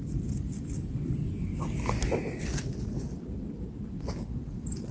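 Hens scratching and pecking in dry leaves and dirt: faint rustles and a few light ticks over a low steady rumble.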